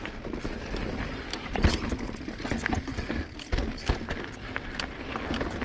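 2022 Transition Sentinel full-suspension mountain bike being ridden over rough trail: tyres rolling over dirt and rock with a steady rumble and irregular knocks and rattles from the bike. Heavier thumps come about one and a half seconds in and again around three and a half seconds in.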